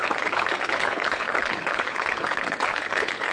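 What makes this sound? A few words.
applause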